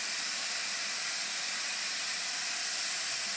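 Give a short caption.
LNER A4 Pacific steam locomotive Bittern moving off slowly, steam hissing steadily from its open cylinder drain cocks. The hiss grows a little louder as the engine draws nearer.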